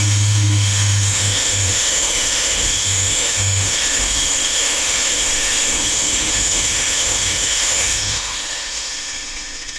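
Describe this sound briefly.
Angle grinder grinding the rusty steel blade of an old meat cleaver, a steady high whine.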